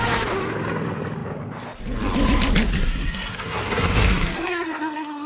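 Racing craft whining past in quick succession, with a brief whoosh as they go by; near the end one whine glides down in pitch as it passes.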